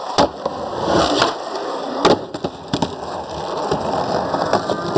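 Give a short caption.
Skateboard wheels rolling over concrete with a steady rumble, broken by about seven sharp clacks of the board popping and landing on and off a concrete ledge.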